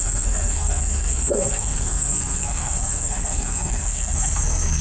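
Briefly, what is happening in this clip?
Hot spring water trickling steadily into an open-air rock bath.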